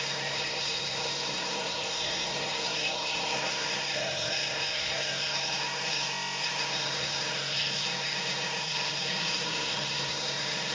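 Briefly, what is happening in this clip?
CNC router milling aluminium.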